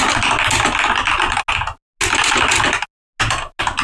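Typing on a computer keyboard: rapid runs of key clicks in several bursts, with short pauses between them.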